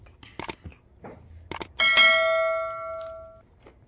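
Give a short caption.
Eating by hand: soft chewing, mouth clicks and the squish of curry-soaked rice being mixed and gathered with the fingers.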